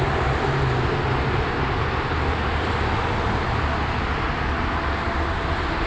essen, city highway
the evening traffic noise of the city highway vanishing in the tube sound of a tunnel.
Projekt - Klangpromenade Essen - topographic field recordings and social ambiences
Essen, Germany, 9 June